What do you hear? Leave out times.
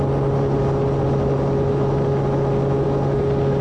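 Electric brushless motor and propeller of an E-flite Turbo Timber Evolution RC plane whining steadily in flight over a rushing noise.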